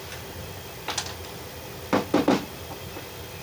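Hand tools being handled: a faint click, then three quick, loud knocks and clatter about halfway through.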